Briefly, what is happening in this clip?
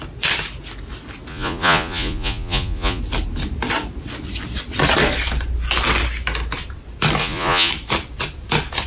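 Cosmic Insights oracle cards being shuffled by hand: a steady run of quick papery slaps and slides as the cards are cut and pushed through the deck.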